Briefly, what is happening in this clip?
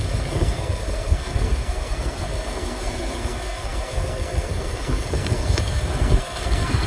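1940 Ford pickup's 221 cubic inch flathead V8 idling steadily, a low, even rumble, with scattered light clicks.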